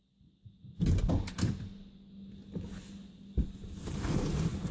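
2008 Lincoln Town Car's driver's door opening about a second in, with a quick cluster of sharp knocks from the latch and the door. Then rustling as someone gets into the driver's seat, with another knock about three and a half seconds in.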